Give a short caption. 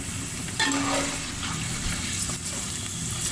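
Food deep-frying in a pot of hot oil on a gas stove at medium flame, a steady sizzle.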